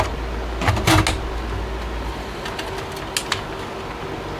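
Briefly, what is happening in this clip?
Scattered sharp clicks and knocks of computer hardware being handled inside a desktop case: a graphics card being seated into its motherboard slot and power cable connectors being moved around.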